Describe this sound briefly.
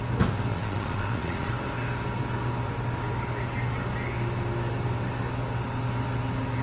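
Steady low room hum with a few faint steady tones. Small sharp clicks of soldering tools handling the drone's parts come through it.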